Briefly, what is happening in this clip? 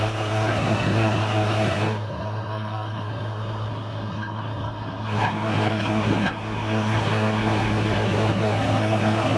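Engine of a DESEC TL 70 tracklayer running steadily.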